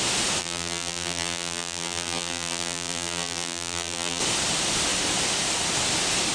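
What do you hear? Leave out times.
Waterfall pouring down a rock face into its pool: a loud, steady, hissing rush of falling water that never lets up.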